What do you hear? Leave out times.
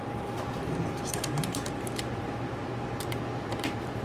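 Scattered small clicks and taps of a screwdriver and tiny Torx screws against a laptop's metal case and fan housing.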